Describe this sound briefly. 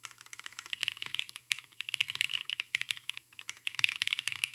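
Fast touch typing, about 138 words a minute, on a 60% mechanical keyboard with lubed Cherry MX Black (retooled) linear switches on an aluminium half-plate and PBT keycaps: a dense, continuous stream of keystrokes.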